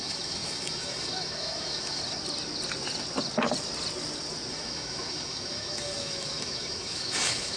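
Steady high-pitched chorus of insects, with a short sharp sound about three seconds in and a fainter one near the end.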